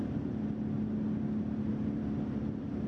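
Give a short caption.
Cabin noise of a Boeing 787-9 climbing after takeoff. The Rolls-Royce Trent 1000 turbofans give a steady drone: a low hum of two held tones over an even rush of airflow.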